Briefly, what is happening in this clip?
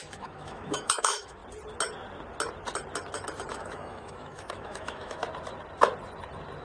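Screwdriver driving the bottom-cover screws of a Lenovo G50 laptop back in: scattered light clicks and ticks of metal on the screws and the cover.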